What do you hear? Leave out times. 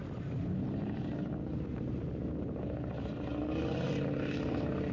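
Rescue boat's engines running with a steady drone as it turns on the spot.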